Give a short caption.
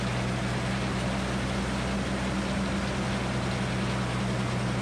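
Frick circular sawmill running with its big blade spinning free between cuts: a loud, steady, even hum.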